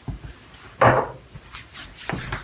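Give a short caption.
Small pump-spray bottle misting into a palm.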